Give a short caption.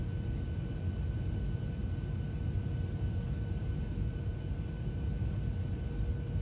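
Airliner cabin noise on the descent to landing: a steady, loud low rumble of engines and airflow with a constant high engine whine over it.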